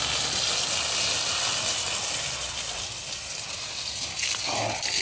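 Garden hose jet spraying water onto sweet potato leaves: a steady hiss of water hitting the foliage.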